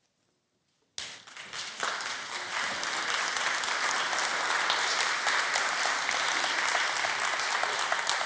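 Congregation applauding. The clapping starts about a second in, after a short quiet, then quickly builds and stays steady.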